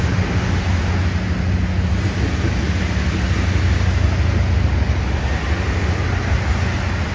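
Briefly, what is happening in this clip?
Locomotive running steadily: a low rumble under a continuous hiss.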